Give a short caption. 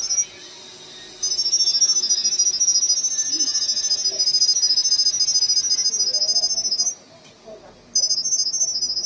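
A smartphone speaker plays an IP camera's sound-wave Wi-Fi pairing signal.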